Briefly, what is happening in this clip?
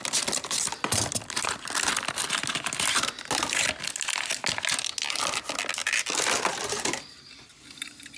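A clear plastic blister pack of a 1:64 die-cast model car being cracked open by hand.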